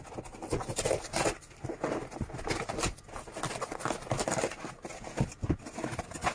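Cardboard mailer box being torn open by hand: irregular tearing, scraping and rustling of cardboard, with a few sharp clicks.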